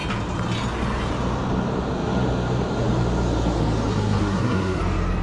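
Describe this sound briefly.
City street traffic: a vehicle's engine rumbling low amid the hiss of passing traffic.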